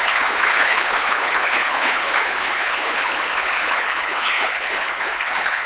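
Church congregation applauding, the clapping fading away near the end.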